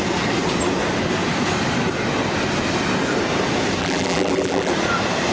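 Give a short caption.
Double-stack intermodal freight train's well cars rolling past, a steady loud rumble and clatter of steel wheels on the rails.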